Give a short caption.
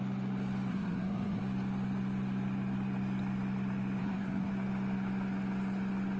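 New Holland 8060 combine harvester running at a steady working speed while it cuts rice.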